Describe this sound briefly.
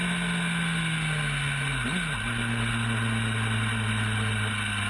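Racing sportbike's engine heard on board with wind noise.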